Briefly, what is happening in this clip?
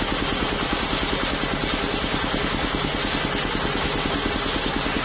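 Engine-driven homemade mobile sawmill running steadily, its large circular blade ripping lengthwise through a waru log. The engine chugs evenly under a constant cutting hiss.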